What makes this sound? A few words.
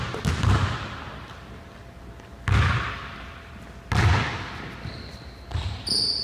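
basketball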